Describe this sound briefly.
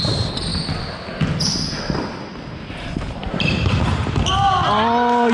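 Indoor volleyball rally on a hardwood court: sneakers squeaking sharply several times, with ball contacts and footfalls knocking and echoing in a large hall.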